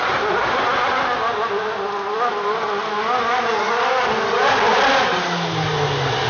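Racing car engine revving, its pitch wavering up and down as the car spins donuts in tyre smoke. About five and a half seconds in, a deeper, steady engine note joins.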